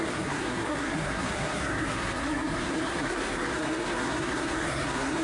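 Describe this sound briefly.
Multiplex DogFighter RC plane's electric motor and propeller heard from an onboard camera, with heavy wind rush.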